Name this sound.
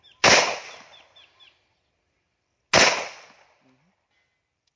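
pistol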